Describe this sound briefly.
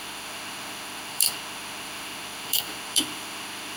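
Computer mouse clicking a handful of times, single sharp clicks and quick pairs spread through otherwise near silence, as shapes are clicked and dragged in the 3D design program.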